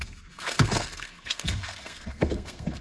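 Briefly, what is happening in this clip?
A bass being landed into a plastic pedal kayak: a rapid run of knocks, thumps and splashes as the fish thrashes in the landing net against the hull. The noise comes in two busy stretches with a short lull between.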